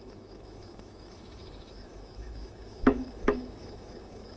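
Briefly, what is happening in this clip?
Crickets chirping in a steady pulsing rhythm.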